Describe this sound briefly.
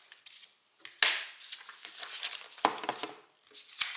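Sheets of paper being handled and laid down: rustling and crinkling in clumps.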